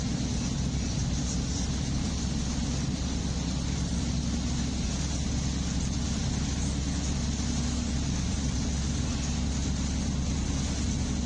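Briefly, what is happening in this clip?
Steady road noise inside a moving vehicle on a highway in heavy rain: a deep low rumble from the engine and tyres, with an even hiss from the wet road and rain.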